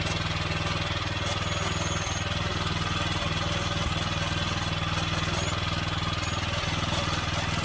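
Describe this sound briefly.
Gas engine of a Norwood Frontier OS23 portable bandsaw mill running steadily.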